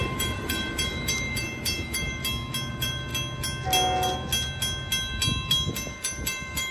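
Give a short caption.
A train passing close by.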